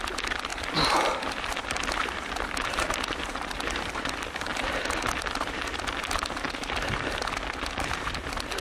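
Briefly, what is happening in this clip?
Mountain bike moving fast along a snowy forest trail: a steady crackling rush of tyre noise and wind on the microphone, scattered with small rattles and knocks.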